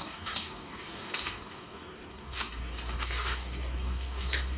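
Raw chicken pieces dropped by hand into a saucepan of water, a few sharp plops and drips in the first second or so. A low steady hum comes in about halfway through.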